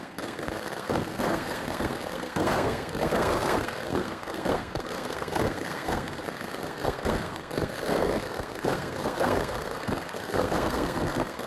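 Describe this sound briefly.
Ground-level firecracker barrage going off in a rapid, unbroken stream of cracks and bangs.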